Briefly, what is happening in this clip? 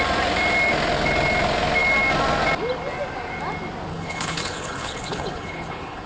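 A bus engine running as the bus manoeuvres.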